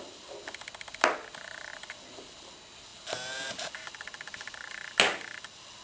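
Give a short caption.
Maine Coon kittens playing with a toy on a tile floor.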